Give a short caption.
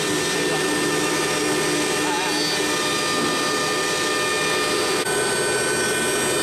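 CNC router spindle milling a wooden column turning on the rotary axis: a steady high whine over the hiss and rasp of the cutter in the wood.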